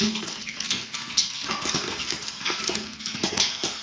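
Corn kernels popping in a hot steel wok. Irregular sharp pops and ticks, several a second, over a steady hiss.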